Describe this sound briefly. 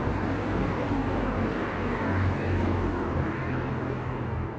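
Road vehicle engine running.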